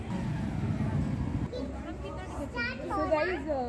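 Talking voices, one of them fairly high-pitched, starting about halfway through. A low rumble comes before them in the first second and a half.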